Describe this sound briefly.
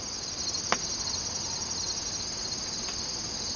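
Steady chorus of field insects, crickets or katydids, trilling continuously at a high pitch. A few faint ticks come through it.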